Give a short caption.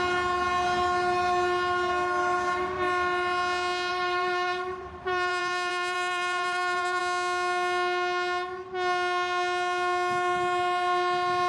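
A WAP-7 electric locomotive's horn sounds one steady note: a short toot.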